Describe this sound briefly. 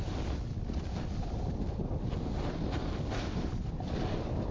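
Wind buffeting the camera microphone.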